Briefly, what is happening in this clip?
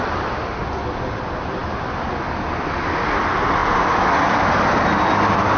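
City road traffic passing a tram stop.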